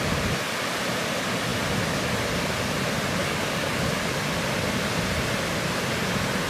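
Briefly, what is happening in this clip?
Water pouring over a low concrete weir, a steady rushing noise.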